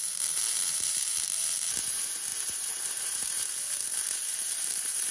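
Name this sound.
power tool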